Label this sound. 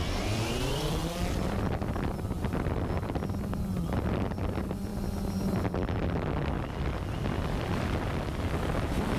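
drone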